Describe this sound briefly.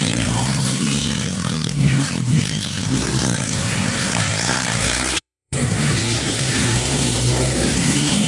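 Dirt bike engines racing, repeatedly revving up and dropping back through the gears as the bikes pass, in short stretches cut together with three brief dropouts.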